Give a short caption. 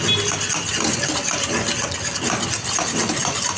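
A steel spoon stirring a wet spice paste in a small steel bowl.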